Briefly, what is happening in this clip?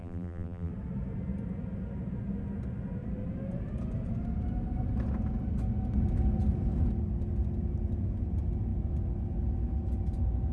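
Jet airliner engines heard from inside the cabin: a steady rumble while the plane taxis.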